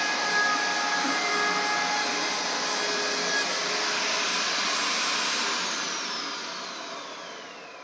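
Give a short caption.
Compact handheld router running and cutting plywood edges.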